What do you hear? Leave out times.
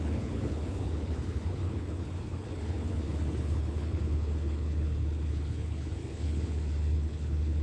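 A Hitachi diesel-electric locomotive hauling a passenger train arrives.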